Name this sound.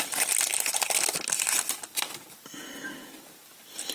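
foil wrapper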